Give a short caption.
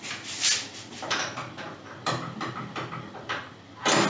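A series of metal knocks and clunks from parts of a Colchester metal lathe being handled while the machine is stopped.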